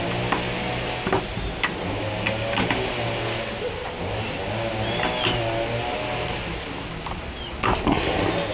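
Scattered light metallic clicks and taps of a socket wrench working the cylinder-head bolts of a Villa 2.5 HP stationary engine, a few seconds apart, over a faint steady hum.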